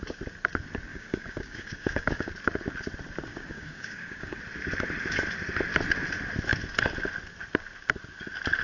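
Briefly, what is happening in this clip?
Mountain bike riding fast down a dirt forest trail, heard from a helmet camera: constant clattering and knocking of the bike and camera over bumps and roots, with tyre and wind rumble.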